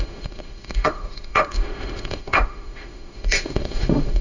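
About five light, sharp clicks and taps from hookup wire being handled against a guitar body at a workbench, the loudest about three and a half seconds in.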